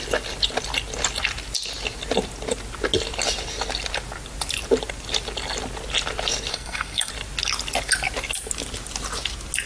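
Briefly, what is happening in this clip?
Close-miked chewing and biting of octopus dipped in chili sauce.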